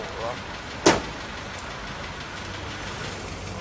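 Low steady hum of a vehicle engine idling, with one short, sharp sound about a second in and a voice trailing off at the very start.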